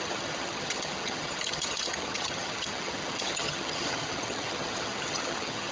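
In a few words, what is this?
paper wrapper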